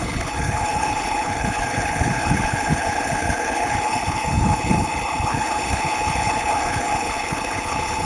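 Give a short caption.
Miniature radio-controlled hydraulic CAT 320 excavator's pump motor running with a steady whine, its pitch dipping slightly now and then as the arm and bucket dig.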